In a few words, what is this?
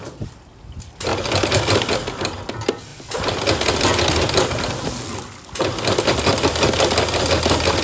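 anchor windlass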